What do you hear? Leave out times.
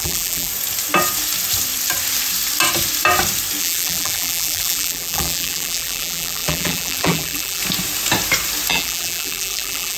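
Tofu, onion and garlic sizzling in hot oil in a nonstick frying pan: a steady hiss, with scattered sharp clacks of a spatula stirring and scraping against the pan.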